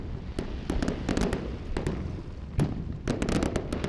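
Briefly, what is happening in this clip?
Fireworks show: rapid volleys of aerial shells bursting with crackle, dense for most of the time.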